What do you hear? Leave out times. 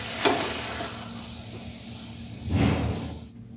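Hot oil sizzling in a kadhai as fried batata vadas are lifted out with a wire-mesh skimmer, with a few light clicks of the skimmer against the pan.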